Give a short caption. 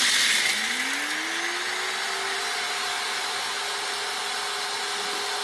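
NutriBullet RX blender grinding dry dog kibble into powder. After a few clicks as the cup is seated.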